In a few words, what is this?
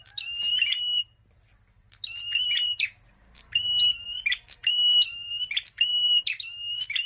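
songbird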